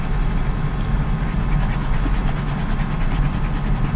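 Pencil eraser rubbing on notebook paper, a faint scratchy scrubbing over a steady low hum.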